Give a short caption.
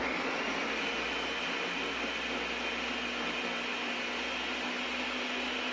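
Countertop blender blending bananas and frozen blueberries with cucumber juice.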